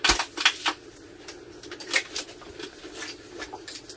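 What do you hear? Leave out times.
Irregular clicks, taps and rustling from hands handling equipment.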